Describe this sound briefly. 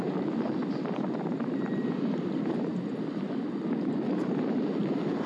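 Outboard motor of a panga running steadily, a constant fluttering drone.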